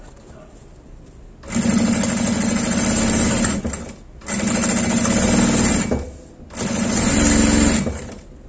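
Domestic sewing machine stitching a seam in three runs of about two seconds each, with short pauses between them, after a quiet start.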